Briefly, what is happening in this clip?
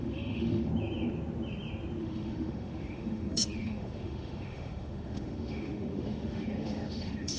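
Small birds chirping repeatedly over a steady low background rumble.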